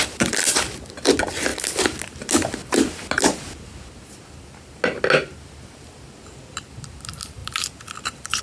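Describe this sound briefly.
Hands squeezing slime.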